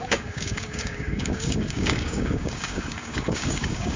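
Bike ridden fast over a rough dirt trail: wind rushing over the microphone, with the continuous rattle and quick knocks of the bike and tyres over bumps.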